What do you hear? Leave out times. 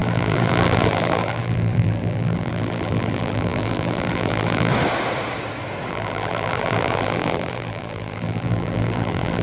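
Small waves breaking and washing up a sandy beach.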